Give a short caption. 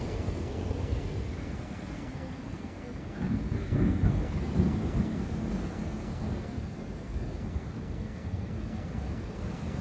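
Derecho windstorm: straight-line winds and heavy wind-driven rain make a loud, steady roar and hiss, heard from inside the house.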